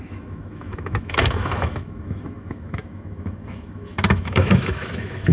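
Freezer drawers of a Hotpoint XEX95T fridge freezer being slid and handled, with frozen packs in plastic bags rustling and knocking. There is a burst about a second in, then a run of clatters and knocks in the second half.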